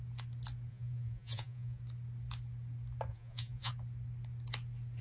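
Small crisp clicks and crinkles of a plastic dust-removal sticker and its film backing being peeled and handled over a phone screen, a dozen or so scattered unevenly, over a steady low electrical hum.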